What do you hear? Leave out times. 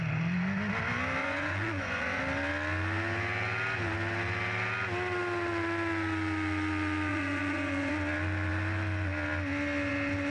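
Racing motorcycle engine heard from onboard, revving hard up and down through the gears.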